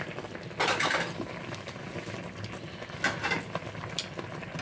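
Black tea broth with chicken breasts simmering hard in a frying pan: steady bubbling with irregular small pops and spits, a louder splutter about a second in, as the broth reduces toward a gravy.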